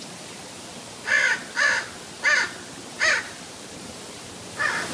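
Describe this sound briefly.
A crow cawing.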